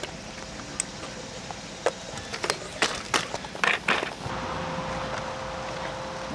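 Camping gear being handled and set down on gravel: scattered clacks and knocks of a folding metal stand and a wooden stand, with gravel crunching, heaviest near the end.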